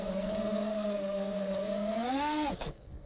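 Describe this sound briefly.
Crusader GT2 quadcopter's electric motors and propellers buzzing, heard from its onboard camera, the pitch swinging up and down with the throttle. The sound cuts out briefly several times as the throttle is chopped for flips.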